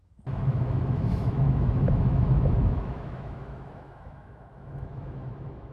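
Car engine and road noise with a steady low hum, starting after a brief silence and dying down about halfway through.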